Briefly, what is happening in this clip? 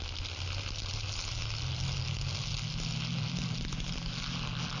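A bundle of dry broom straw bound with twine, twisted and rubbed between the hands close to a microphone: a steady dense crackling and rustling of many tiny snaps. A low steady hum runs underneath.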